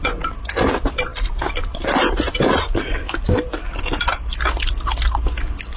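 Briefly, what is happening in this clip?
Close-miked eating sounds.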